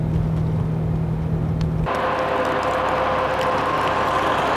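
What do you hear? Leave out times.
Vehicle engines running.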